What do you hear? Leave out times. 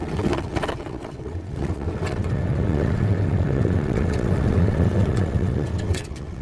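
Van driving on a gravel road, heard from inside the cab: a steady rumble of tyres and engine with many small sharp clicks of gravel striking underneath.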